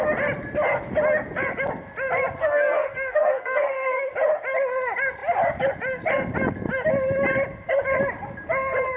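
A pack of rabbit hounds baying on a rabbit's trail: several dogs giving tongue at once, their arched, drawn-out cries overlapping without a break.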